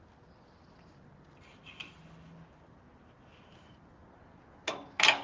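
Hanging strawberry grow bag being hooked onto an overhead pergola beam: a few light knocks, then two sharp jangling clatters close together about five seconds in.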